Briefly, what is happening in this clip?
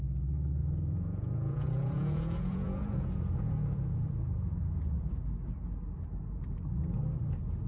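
2013 Subaru WRX's turbocharged 2.5-litre flat-four with a straight-piped exhaust, heard from inside the cabin while driving.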